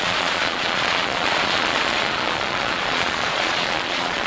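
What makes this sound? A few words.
ground spinner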